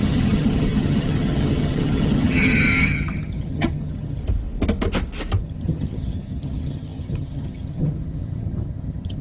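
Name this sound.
car wash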